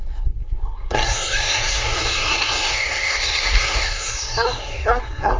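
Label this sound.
miter saw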